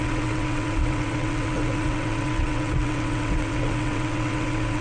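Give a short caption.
Steady electrical hum with hiss, with a few soft low knocks scattered through it.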